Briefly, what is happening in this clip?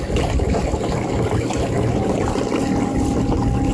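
Water sloshing against a small fishing boat, with a low rumble underneath.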